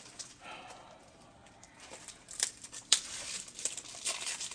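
Plastic packaging and trading cards being handled: crinkling rustles with several sharp clicks.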